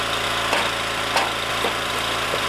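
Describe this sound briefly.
Engine of a Wolfe Ridge hydraulic log splitter running steadily.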